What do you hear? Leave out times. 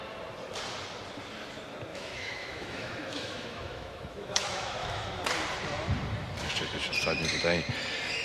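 Badminton hall ambience: scattered sharp knocks of racquets striking shuttlecocks, some close and some further off, echoing in the large hall, over faint distant voices.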